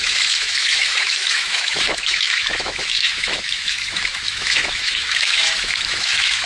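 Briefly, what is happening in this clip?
Water lapping and splashing: a steady wash with many small splashes.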